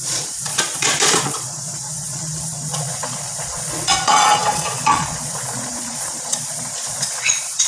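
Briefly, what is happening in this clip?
A plastic ladle stirring chicken and winter melon soup in an aluminium pot: irregular knocks and scrapes against the pot, over a steady low hum.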